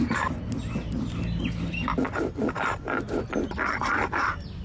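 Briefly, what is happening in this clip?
A stone muller rubbed back and forth on a flat grinding stone (sil-nora), grinding cumin seeds into paste in quick rasping strokes.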